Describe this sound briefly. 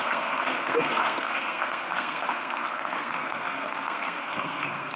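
Audience applauding.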